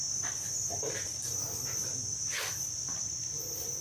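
Steady high-pitched insect trill, with a few faint knocks, the clearest about two and a half seconds in.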